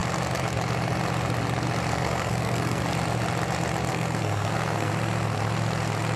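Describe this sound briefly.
Pro Modified drag car's engine idling loudly and steadily.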